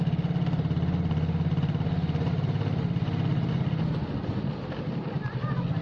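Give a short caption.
Petrol motorcycle engine running steadily while being ridden, heard from the rider's seat.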